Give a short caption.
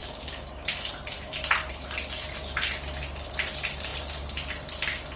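Water running from a tap and splashing.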